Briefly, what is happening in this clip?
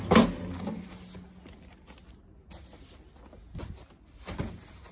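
Cardboard and its taped plastic wrapping rustling and crinkling as they are handled and fed into a Stago electric bench stapler.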